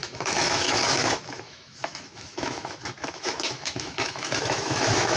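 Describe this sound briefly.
Paper microwave bag of pork rinds crinkling and rustling as it is handled and pulled open.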